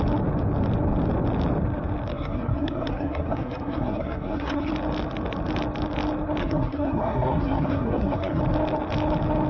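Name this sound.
bicycle ride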